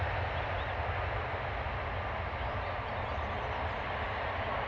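Airbus A330 jetliner's Rolls-Royce Trent engines running with a steady rumbling roar as the aircraft rolls out on the runway after landing, fading slightly as it moves away.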